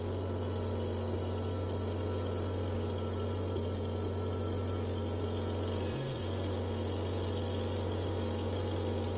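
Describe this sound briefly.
1987 Wood-Mizer LT40 portable bandsaw mill running steadily, its engine and band blade sawing lengthwise through a maple log.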